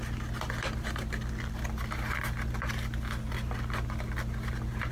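A sheet of paper being handled and folded: faint scattered crinkles and soft clicks, over a steady low hum.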